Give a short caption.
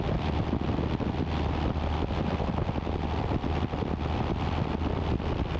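Two-stroke engine of an Avid light aircraft in flight, heard first from on board as a steady drone with wind noise.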